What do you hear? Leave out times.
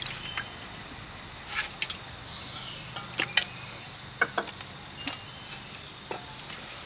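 Hands washing raw chicken pieces in a bucket of water: splashing and sloshing, with scattered sharp clicks and knocks.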